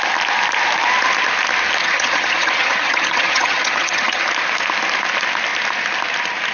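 Large audience applauding, a dense patter of many hands clapping that fades away near the end.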